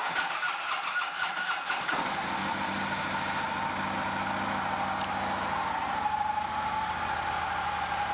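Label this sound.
motorcycle engine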